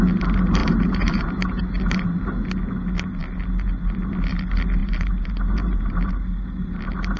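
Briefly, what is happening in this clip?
A Cessna 152's four-cylinder Lycoming O-320 engine and propeller running steadily at low, idle-level power, with frequent irregular sharp ticks on top.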